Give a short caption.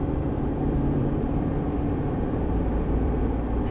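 Steady engine drone and road noise inside the cab of a 2003 Chevrolet Silverado pickup cruising on the road.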